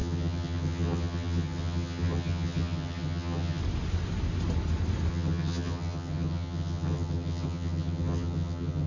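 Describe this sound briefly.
Toyota Calya cabin on the move: a steady, low drone of engine and tyre noise on a wet road in light rain.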